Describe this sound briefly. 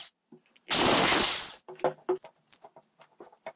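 Hand tools working wood and green bamboo in a string of short spells.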